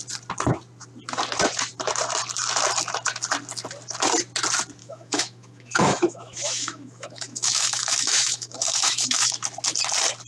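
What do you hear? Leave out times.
Hockey card packs being torn open, their wrappers ripping and crinkling in a string of irregular short rips and rustles.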